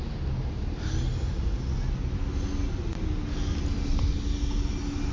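A minivan driving past on the street, its engine and tyres a steady hum that comes in about halfway through, over low rumble of wind on the microphone.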